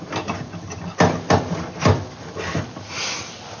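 A few light clicks and knocks of metal being handled: a dishwasher water inlet valve's metal mounting bracket shifted into position against the sheet-metal frame, about four separate sharp clicks in the middle of the stretch.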